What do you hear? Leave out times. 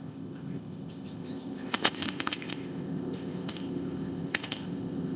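Steady high-pitched insect chorus, with a handful of sharp clicks.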